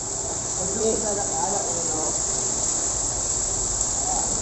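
A steady high-pitched hiss-like buzz, with faint distant voices now and then.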